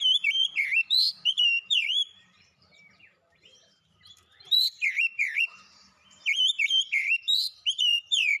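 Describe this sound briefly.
Oriental magpie-robin (kacer) singing.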